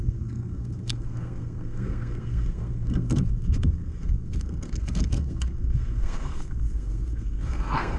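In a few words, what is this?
kayak gear handling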